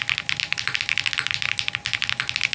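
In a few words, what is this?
mechanical keyboard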